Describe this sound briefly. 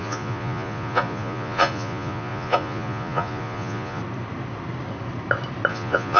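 Wooden spoon scraping and knocking against a stainless steel saucepan while pasta is spooned out into a ceramic bowl.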